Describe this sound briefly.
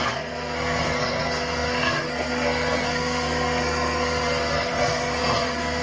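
Tracked skid steer's engine running steadily, driving the hydraulics of a Fecon Stumpex auger stump grinder as it bores slowly into a tree stump.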